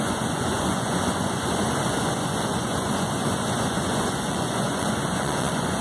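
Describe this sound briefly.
Muddy creek in flood pouring over a low stone dam and churning through rapids: a steady, unbroken rush of water.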